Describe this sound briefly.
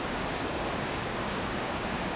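Steady rush of flowing water, an even hiss that never changes or breaks.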